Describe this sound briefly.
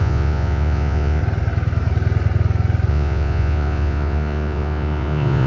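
Small engine running steadily and revving up and down a few times.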